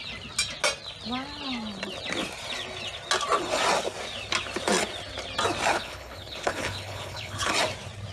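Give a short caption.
Metal clinks and knocks from a spoon and an aluminium cooking pot of braised fish and eggs, with chickens clucking at times.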